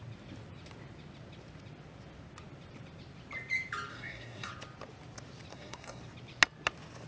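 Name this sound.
bird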